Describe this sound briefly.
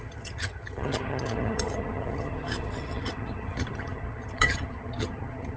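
A metal spoon clinks and scrapes against a ceramic plate of cucumber salad, with sharp crisp clicks of eating.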